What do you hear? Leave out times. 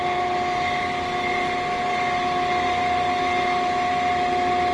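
Steady hum of machine-shop equipment: a few unchanging steady tones over a low hiss.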